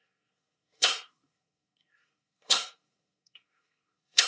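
Three sharp whooshing bursts, evenly spaced under two seconds apart, each cut in suddenly and fading fast: the sound of a martial artist's techniques as he steps back and blocks on each count of a taekwondo drill.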